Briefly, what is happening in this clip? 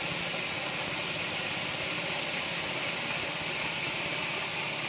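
Small single-cylinder petrol engine driving a mini coffee huller, running steadily at a constant speed with an even hiss.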